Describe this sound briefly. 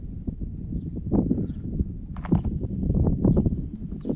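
Footsteps on rough, rocky limestone ground.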